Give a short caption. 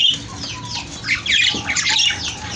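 A flock of budgerigars chattering.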